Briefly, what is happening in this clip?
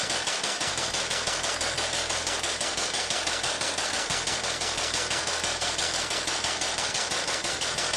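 Machine gun firing continuously in one long unbroken burst of rapid shots.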